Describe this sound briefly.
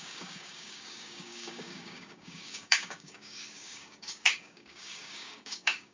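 Metal drywall taping knife scraping joint compound, smoothing the mud along the edge of a corner bead and working it off a mud pan: many short, irregular scrapes and clicks.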